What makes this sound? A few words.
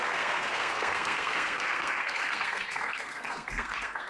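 applause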